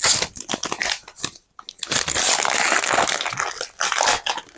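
Foil trading-card pack wrapper being torn open and crinkled, in irregular crackling bursts, the longest lasting over a second.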